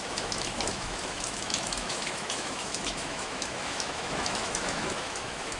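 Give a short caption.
Rain falling on the deck, hatches and fittings of a Leopard 45 sailing catamaran: a steady hiss dotted with many sharp taps of drops.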